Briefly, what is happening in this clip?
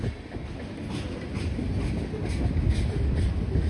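Freight cars (covered hoppers, tank cars and a gondola) rolling past close by: a continuous steel-wheel rumble with repeated clacking over the rail joints.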